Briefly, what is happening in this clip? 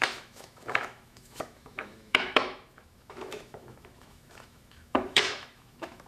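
A tarot deck shuffled by hand: cards slipping and snapping against each other in quick, irregular soft clicks, with a few louder flurries.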